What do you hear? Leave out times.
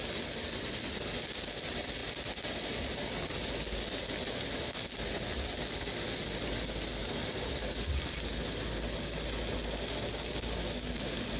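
Beef steak and vegetables sizzling steadily in a hot grill pan on a portable butane stove, with a few sharp clicks of metal tongs against the pan as vegetables are added.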